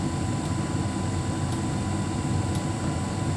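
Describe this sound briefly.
Hotpoint heat pump tumble dryer running steadily: a constant low hum with a faint, steady high-pitched tone.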